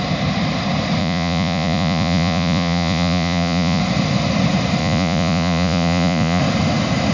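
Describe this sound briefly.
A Case IH 9230 Axial-Flow combine running under load while cutting wheat: a steady, dense mechanical roar from its engine, threshing rotor and header, with a few constant tones in it. It grows steadily louder as the combine approaches.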